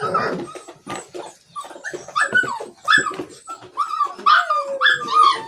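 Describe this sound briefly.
Spanish mastiff puppies whimpering and yipping: many short, high calls one after another, some sliding down in pitch.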